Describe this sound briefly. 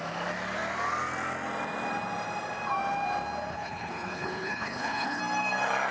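Engines of motorcycle trikes running and revving as they ride slowly past one after another.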